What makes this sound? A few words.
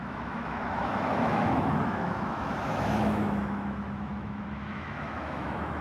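car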